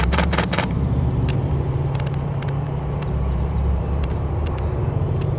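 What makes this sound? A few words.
camera shutter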